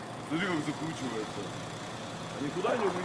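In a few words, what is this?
voice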